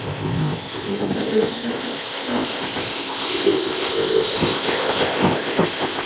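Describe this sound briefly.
The QS180 electric motor of a converted Yerf-Dog Spiderbox go-kart, whining as the kart drives off.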